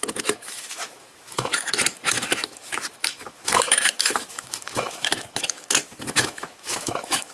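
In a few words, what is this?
hand tools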